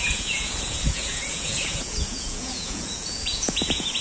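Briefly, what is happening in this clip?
Open-air ambience with birds chirping on and off, and a few low thumps.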